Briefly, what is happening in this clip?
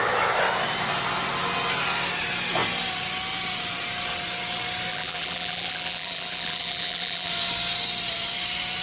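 Air-powered hand sander with a sanding drum, used on the edges of wooden swing slats, over the steady din of factory machinery.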